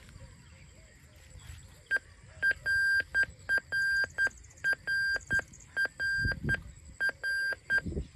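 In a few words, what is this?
metal detector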